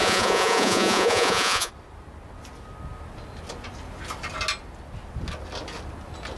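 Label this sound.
power tool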